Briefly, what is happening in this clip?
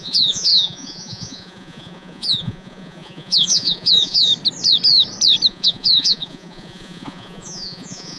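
Hume's white-eye (pleci auriventer) singing in rapid bursts of high, thin, downward-sweeping chirps, with short pauses between the runs.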